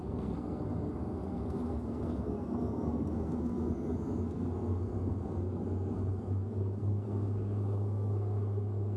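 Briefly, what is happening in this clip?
De Havilland Canada Dash 8 Q400's Pratt & Whitney PW150A turboprops and six-bladed propellers at takeoff power during the takeoff roll, heard from a cabin seat beside the propeller.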